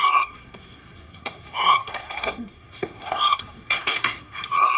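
Baby macaque giving about four short, high calls, roughly a second and a half apart, over the clatter of dishes being washed in plastic basins.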